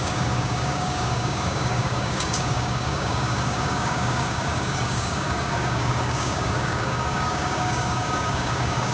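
Textile stenter (tenter frame) running: a steady industrial machine drone with a strong low hum. A brief sharp click sounds about two and a half seconds in.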